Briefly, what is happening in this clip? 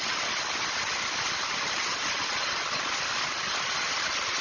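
A machine running steadily: a constant rushing hiss with a thin, high-pitched whine held over it, unchanging throughout.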